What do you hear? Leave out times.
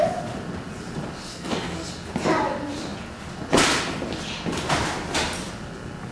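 Small children's voices and scattered light knocks and shuffles on a wooden floor.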